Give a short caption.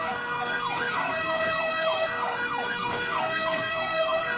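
Fire truck sirens sounding together and without pause: a two-tone siren switching back and forth between a high note and a low note.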